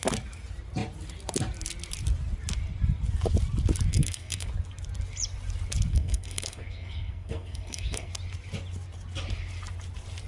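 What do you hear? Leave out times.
Scattered small clicks, drips and plops as catch is picked out of a mesh fishing net by hand and dropped into a bowl of water, with rustling of the net.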